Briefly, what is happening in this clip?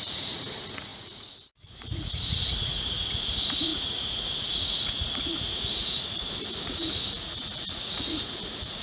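A belt grinder running steadily with a hiss and a few steady tones.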